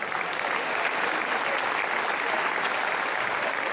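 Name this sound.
audience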